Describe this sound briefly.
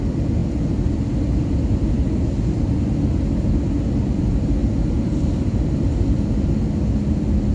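Airbus A320 engine and airflow noise heard inside the cabin, a steady low rumble with a constant hum, as the airliner descends toward landing.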